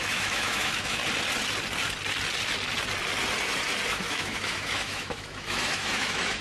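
Clear plastic wrapping crinkling and rustling as it is pulled off a mini metal lathe and bunched up by hand. The sound thins out after about five seconds.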